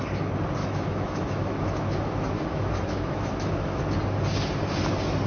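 Kitchen scissors snipping broccoli into small pieces on a plate: a run of light, irregular clicks, over a steady low hum.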